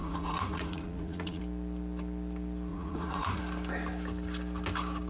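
Sharp clicks of a lever-action hobby chopper's blade cutting through a painted 1/8-inch wooden dowel into short lengths: two loud cuts about three seconds apart, then a few lighter clicks near the end, over a steady electrical hum.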